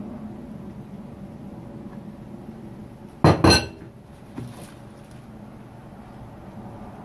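Two sharp clinks of kitchenware knocking together in quick succession, about three seconds in, with a short ring after each, then a faint knock a second later.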